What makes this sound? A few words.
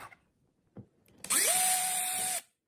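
power drill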